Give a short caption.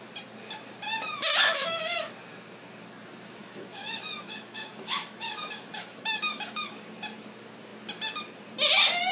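A dog's squeaky toy squeaking again and again as the dog chews it, in quick runs of short squeaks.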